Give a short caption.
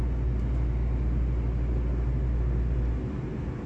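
Running noise inside a moving V/Line diesel passenger train.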